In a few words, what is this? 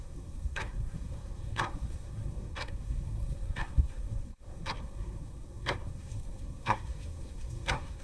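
clock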